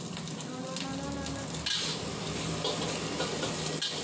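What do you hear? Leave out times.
Rice frying and sizzling in a large steel wok while a long-handled metal spatula stirs and scrapes it.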